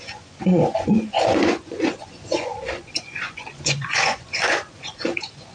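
Close-up crunching and chewing of crispy Japanese rice crackers, a string of irregular crisp bites.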